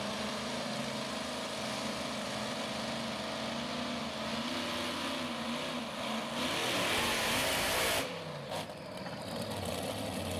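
Supercharged multi-engine modified pulling tractor running under throttle as it pulls the sled, the engine note wavering. About two-thirds of the way in it climbs to full power and is loudest for under two seconds, then cuts back sharply to a lower run.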